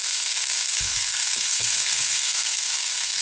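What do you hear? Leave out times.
Cubed beef sizzling steadily as it sears in a very hot stainless steel pan.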